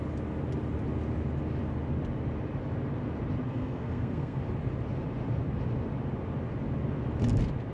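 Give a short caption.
Steady road and engine noise of a car driving on a motorway, heard inside the car's cabin.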